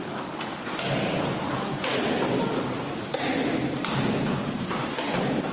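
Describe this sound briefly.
Irregular thuds and slaps of bare feet stamping and striking on training mats as taekwondo students perform their techniques, with voices in the hall.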